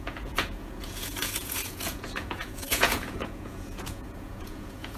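Paper bag rustling and crinkling as hands work open the folded top of a kraft-paper delivery bag, with sharper crackles about one and a half and three seconds in.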